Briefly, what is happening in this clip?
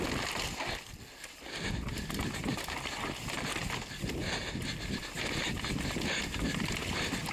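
Downhill mountain bike ridden fast on a dirt trail, heard from a camera on the bike or rider: a loud rush of wind on the microphone with tyre and frame noise.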